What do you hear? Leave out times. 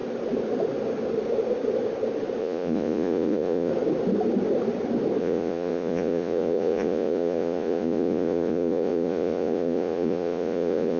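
Steady, muffled underwater bubbling and gurgling of air streaming out of sea-walking diving helmets, heard through water.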